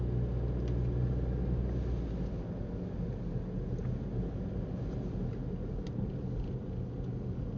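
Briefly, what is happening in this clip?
Car cabin noise while driving slowly.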